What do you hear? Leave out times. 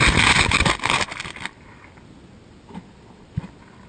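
Close-up handling noise as the camera is gripped, shifted and set down on pebbly gravel: loud scraping, rubbing and crunching of stones and skin against the camera body.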